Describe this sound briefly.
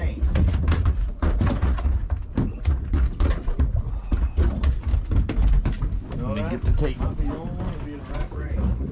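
Indistinct voices talking aboard a fishing boat, over a heavy, uneven rumble of wind buffeting the microphone, with many sharp knocks and clatters of handling on the fibreglass deck.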